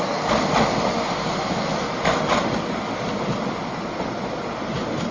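A passenger train running through the station, its wheels clicking in pairs over the track, the rumble growing slowly fainter.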